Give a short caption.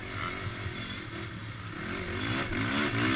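Race quad's engine heard onboard, its pitch rising and falling over and over as the throttle is opened and closed around a dirt motocross track.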